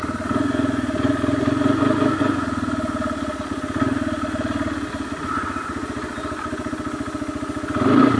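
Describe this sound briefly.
Kawasaki Brute Force 300 ATV's single-cylinder engine running while riding, rising and easing with the throttle several times.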